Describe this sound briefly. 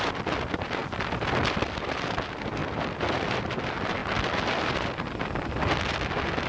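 Wind buffeting the microphone of a camera carried on a moving motor scooter, a steady rush of noise with the engine and road noise underneath.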